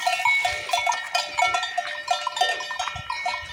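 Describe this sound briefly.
Neck bells on Simmental cattle, big kelek bells and small zil bells, clanking and jingling without a break as the animals move.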